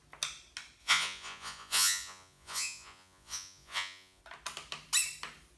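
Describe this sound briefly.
Screwdriver tightening the clamp screws on a Stihl FS 45 string trimmer's shaft housing.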